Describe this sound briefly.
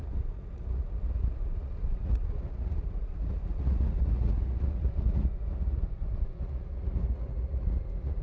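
Wind buffeting the microphone on a moving Honda Gold Wing motorcycle: a heavy low rumble that swells and eases, with a faint steady engine hum beneath it.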